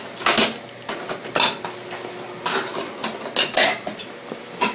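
About five separate sharp plastic clicks and knocks, spread over a few seconds: a recovery disc being handled and the supplemental disc being put into the computer's drive.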